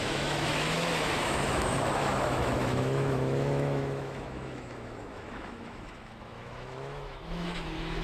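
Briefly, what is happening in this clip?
Turbocharged Subaru WRX STI rally car's flat-four engine driven hard, revving up and dropping back again and again through gear changes and throttle lifts.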